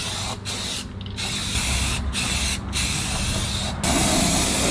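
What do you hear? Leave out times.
Aerosol spray paint can hissing in a series of short bursts with brief breaks between them, the later bursts longer.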